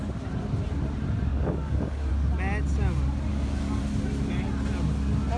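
Steady low rumble of a cruise ship under way, swelling a little about two seconds in.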